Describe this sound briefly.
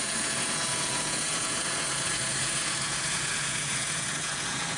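N scale model train running past: the Intermountain and Kato Great Northern F7 locomotive models and their freight cars make a steady whir and hiss of small motors and wheels on the rails. The locomotives are DC-run with no sound decoder, so only the mechanism itself is heard.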